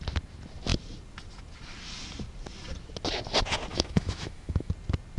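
Handling noise from a handheld phone: scattered clicks and knocks with a few short rustling scrapes, the longest about halfway through.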